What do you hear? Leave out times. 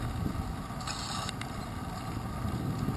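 Wind buffeting the microphone of a handlebar-mounted GoPro Hero 2 as a bicycle rides over wet pavement, heard as a steady, uneven low rumble.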